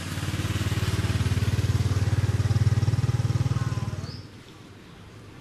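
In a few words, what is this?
engine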